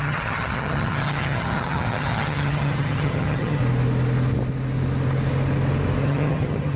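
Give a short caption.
Motor vehicle engine running at a steady low hum under road and wind rush, as from a vehicle on the move.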